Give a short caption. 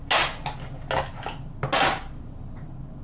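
Irregular clicks, taps and light scrapes of a hockey card box being handled and opened by hand, its cardboard lid and packaging knocking and sliding. A low steady hum runs beneath.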